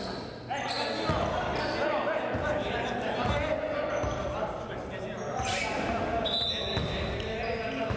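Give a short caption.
Basketball players' voices, untranscribed, carrying through an echoing gymnasium, with a basketball bouncing on the hardwood floor and a few sharp thuds and sneaker noises in between.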